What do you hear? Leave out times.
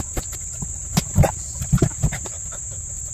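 Steady high-pitched drone of insects, with scattered sharp clicks and knocks over it.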